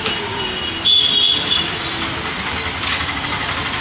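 Steady road traffic noise of a busy city street, with a short high-pitched tone about a second in.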